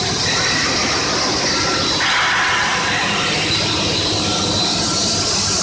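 PVC profile extrusion line running: steady machine noise with a broad hiss and a faint, even whine.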